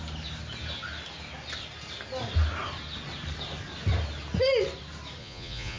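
A single short bird call, arching up and then down in pitch, about three-quarters of the way through, over a low steady background rumble.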